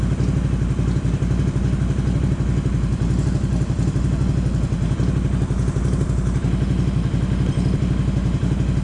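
Can-Am Outlander XMR 1000 ATV's V-twin engine running steadily at low revs through a Big Gun aftermarket exhaust, with an even, rapid pulse and no revving.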